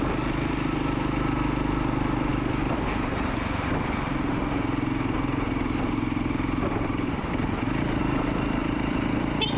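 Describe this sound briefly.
Motorcycle engine running at a steady, even speed while being ridden.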